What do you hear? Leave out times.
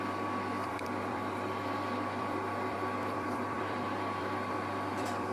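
A kitchen appliance running: a steady low hum and fan-like rush with a constant thin whine, unchanging throughout.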